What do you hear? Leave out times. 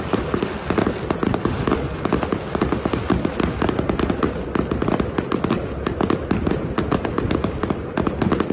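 Fireworks display.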